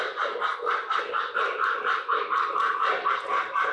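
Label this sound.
model train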